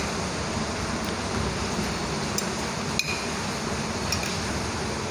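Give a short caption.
A fork clinking against a plate a few times while eating, over a steady hiss of heavy rain.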